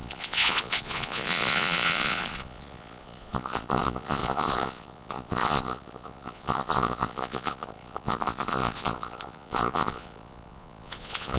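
Irregular scraping and crunching on snow and ice, with short knocks, while a line is hauled in by hand from a tripped pike tip-up over an ice hole.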